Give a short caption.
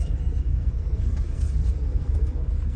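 Double-decker bus driving along a city road: a steady low rumble of engine and road noise.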